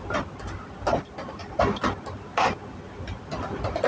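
Computer keyboard keys clicking in faint, irregular strokes as code is typed, with one louder keystroke about two and a half seconds in and a quick flurry near the end.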